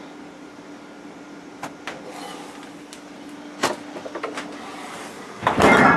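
Refrigerator door swung shut with a heavy thud about five and a half seconds in, after a few light clicks and knocks; a faint low hum runs underneath until just before the door closes.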